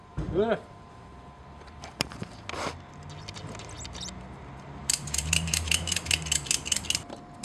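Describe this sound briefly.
A ratchet strap being tightened.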